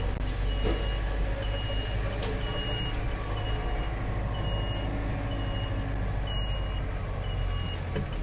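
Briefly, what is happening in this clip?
John Deere compact tractor engine running as the tractor reverses down trailer ramps.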